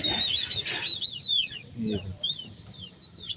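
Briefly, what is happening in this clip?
Continuous high, rapid chirping and twittering of birds.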